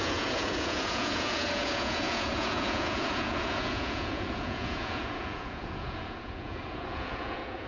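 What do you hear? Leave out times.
Boeing 787 Dreamliner's jet engines at take-off power as the airliner climbs out and passes.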